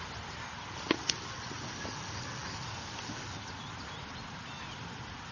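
Muffled hoofbeats of a horse trotting on arena sand, with a steady low rumble under them and a sharp click about half a second in.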